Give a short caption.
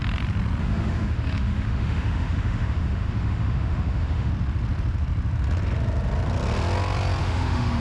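ATV (quad bike) engine running under load, its pitch rising and falling as the throttle goes on and off while it churns through deep mud ruts.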